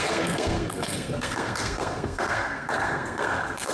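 Table tennis ball clicking sharply off bats and table, a run of hits about two a second, each with a short hollow ring. A loud rush of noise fills the first second.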